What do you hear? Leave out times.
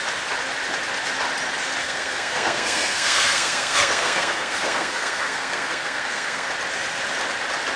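Sawmill log conveyor running.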